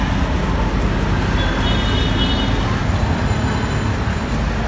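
Steady street traffic noise with a low engine rumble, and a brief high, thin tone about two seconds in.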